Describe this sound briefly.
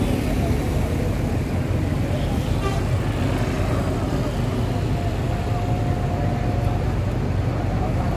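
Diesel engine of a stopped intercity coach idling steadily, under the chatter of a crowd of passengers gathered around it.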